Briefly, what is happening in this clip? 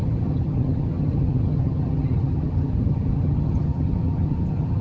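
Airbus A320 cabin noise on the descent to landing: a loud, steady, low rumble of engines and airflow.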